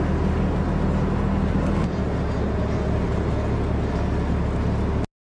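Diesel van's engine and road noise heard from inside the cabin while driving, a steady low drone whose low tone shifts about two seconds in. The sound cuts out abruptly to silence near the end.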